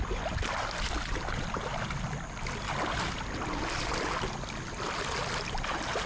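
River water splashing and running, with many small crackling splashes over a low rumble of wind on the microphone.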